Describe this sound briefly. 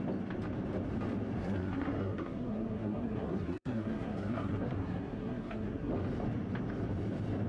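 Train running, heard from inside the driver's cab: a steady hum with rail clatter over joints and points.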